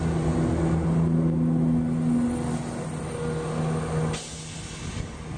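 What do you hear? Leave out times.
Chiltern Railways Class 165 diesel multiple unit moving along the platform and drawing away, its underfloor diesel engines droning steadily with a rumble of wheels on rail.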